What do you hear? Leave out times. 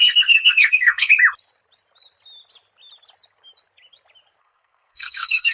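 Poksay mantel (black-throated laughingthrush) singing in four loud bouts of rapid repeated notes.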